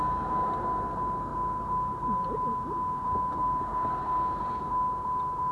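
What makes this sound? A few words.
crossing bell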